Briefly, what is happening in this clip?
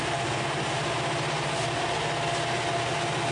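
Loaded freight cars of a long tank train rolling past with wheel clatter on the rails.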